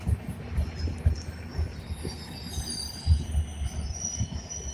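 Passenger express train running through at full speed: a steady rumble with quick, irregular thuds as the coach wheels pass over the rail joints. From about two seconds in, thin, steady high-pitched squeals from the wheels join the sound.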